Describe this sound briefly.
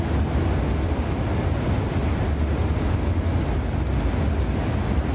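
Steady low wind rumble on the microphone over the constant rush of water in a shallow fountain pool.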